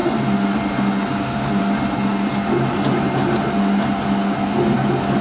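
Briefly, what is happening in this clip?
Prusa i3-style FDM 3D printer running a print.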